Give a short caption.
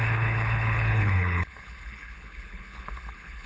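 Electric motor and propeller of a radio-controlled glider, heard from a camera on board.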